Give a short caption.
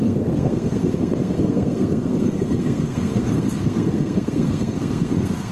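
Steady low rumble of noise with no clear pitch, flickering quickly and heaviest in the bass.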